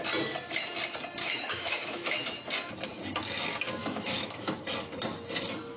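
Hand ratchet wrench clicking in quick, uneven runs while working the bolts on the exhaust Y-pipe, with metal clinks from the socket and pipe.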